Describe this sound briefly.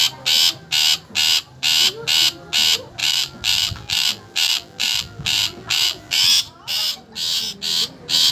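Long-tailed shrike (cendet) calling.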